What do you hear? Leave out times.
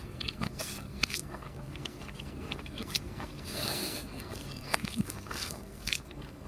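Close-up mouth sounds of a man eating roti canai with fried egg: soft wet chewing punctuated by small lip smacks and clicks.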